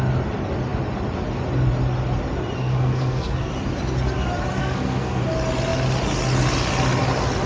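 Outdoor city background: a steady low hum under an even wash of noise.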